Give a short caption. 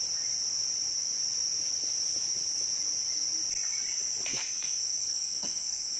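A chorus of insects shrilling in a continuous high-pitched drone. A few brief knocks or rustles cut through it.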